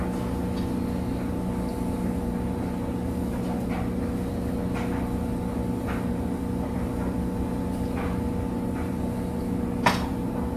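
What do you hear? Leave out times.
Steady low hum with scattered faint clicks and taps as marinated chicken wings are laid onto a metal wire cooling rack on a baking sheet.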